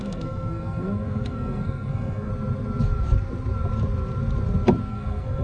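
Steady low rumble of wind buffeting the camera microphone on open water, with a faint steady high whine and one sharp click about four and a half seconds in.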